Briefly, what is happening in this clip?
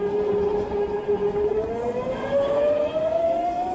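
Electric go-kart motor whining under acceleration.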